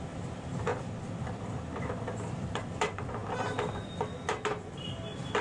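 Food being stirred and tossed in a small metal frying pan on a gas stove, with scattered scrapes and knocks of the pan and spatula over a steady low rumble.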